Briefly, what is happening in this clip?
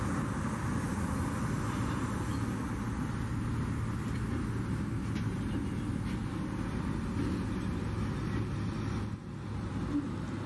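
Loaded ore hopper cars rolling past on the track: a steady rumble of steel wheels on rails.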